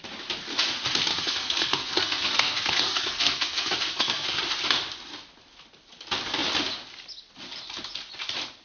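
Ferrets playing excitedly, with rapid low clucking (dooking) over the rustle and scrape of a corrugated plastic tube being shaken and dragged across the floor. The noise comes in a long busy stretch, then two shorter bursts later on.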